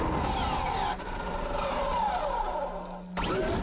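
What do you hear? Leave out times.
Traxxas Rustler 4x4 RC truck driving, heard from its onboard camera: the brushless electric motor whines up and down in pitch as it speeds up and slows, over rushing tire and wind noise.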